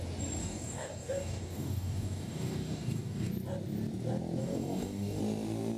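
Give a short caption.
Small motor vehicles passing slowly at close range.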